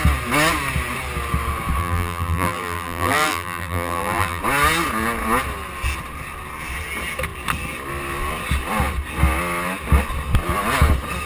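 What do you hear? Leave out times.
KTM 85cc two-stroke dirt bike engine, revving up and down continuously with the throttle, with frequent knocks and rattles from the bike over bumps.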